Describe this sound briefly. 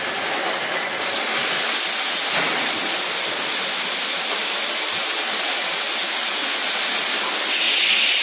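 Vertical bagging machine running through its filling and sealing cycle: a steady hiss of machinery.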